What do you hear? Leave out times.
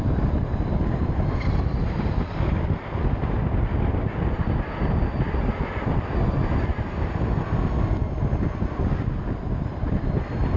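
Heavy wind buffeting on the microphone of a Harley-Davidson LiveWire electric motorcycle at road speed. Under the wind there is a faint whine from the electric drivetrain that rises in pitch as the bike speeds up.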